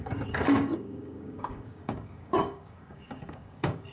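Lid of a Wonderchef Nutri-Pot electric pressure cooker being twisted open and lifted: a series of plastic-and-metal clunks and clicks, the loudest about two-thirds of a second in, with further knocks near the middle and near the end.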